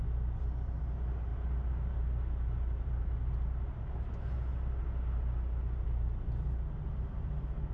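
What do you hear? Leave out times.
Semi truck's diesel engine running steadily at low speed, heard from inside the cab as the truck rolls slowly. It makes a constant low drone.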